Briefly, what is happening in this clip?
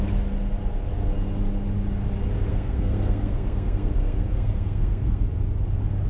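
Propeller engine drone inside a jump plane's cabin, with the door open in flight: a loud, steady hum of several low tones over a dense low rumble of wind rushing past the doorway and buffeting the microphone.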